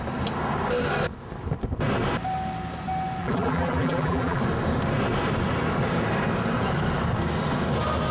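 Dense rumbling noise, cut off and brought back abruptly several times, with a brief steady tone about two and a half seconds in.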